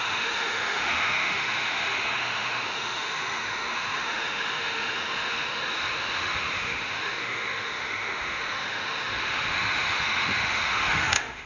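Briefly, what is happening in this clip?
Handheld Wagner electric heat gun running steadily, its fan blower whirring with a steady whine while heat-shrinking window tint film.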